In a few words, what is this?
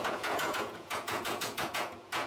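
hammer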